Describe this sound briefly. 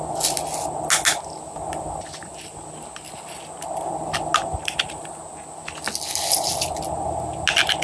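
Small hard-plastic containers of glitter and sequins being handled, clicked open and emptied onto slime: a string of sharp clicks and taps with short rattly rustles, over a faint steady hum.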